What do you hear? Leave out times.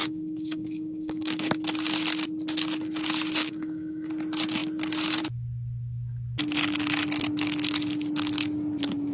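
Paper rustling and crinkling from sheets of pink paper being handled and folded into a packet, full of quick small crackles and clicks.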